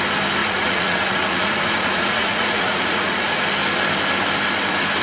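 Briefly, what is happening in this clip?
Soldering fume extractor fan running steadily: a continuous whirring hiss over a low steady hum.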